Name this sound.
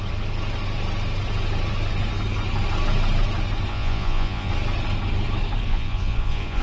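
car engine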